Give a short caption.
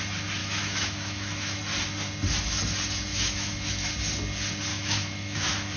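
Scrubbing a tiled bathroom floor and the base of a toilet by hand with a cleaning pad: quick, irregular rubbing strokes. A steady low hum runs underneath.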